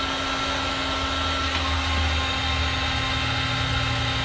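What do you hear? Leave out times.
Electric heat gun running steadily, its fan motor whirring and blowing hot air onto clamped acrylic to soften it for bending.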